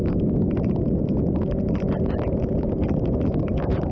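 Motorcycle at highway speed in heavy rain: a dense low rumble of wind on the camera microphone and the engine, with raindrops hitting as rapid, irregular sharp ticks.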